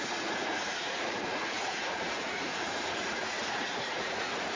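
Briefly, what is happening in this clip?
Freight train of covered hopper wagons rolling past close by, its wheels running and clattering over the rails in a steady, loud rumble.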